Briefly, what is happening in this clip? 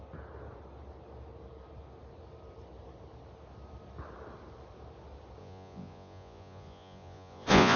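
A few sharp metallic clicks as a lever-action rifle is handled and readied.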